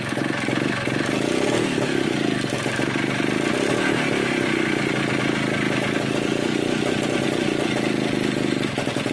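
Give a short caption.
Trials motorcycle engine running at low revs while the bike is balanced in place.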